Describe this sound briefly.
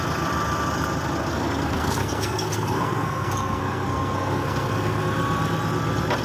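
Motor grader's diesel engine running steadily as its blade spreads gravel.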